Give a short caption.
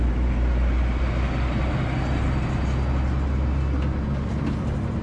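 A large vehicle engine running steadily close by, with a loud low hum.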